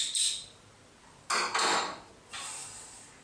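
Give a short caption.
Small scissors snipping threads, three snips each heard as a pair of quick clicks.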